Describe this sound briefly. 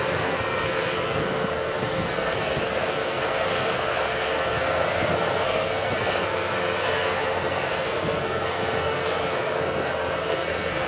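Claas combine harvester running while harvesting.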